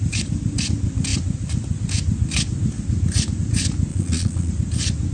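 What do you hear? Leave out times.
Kitchen knife slicing through a peeled cucumber held in the hand.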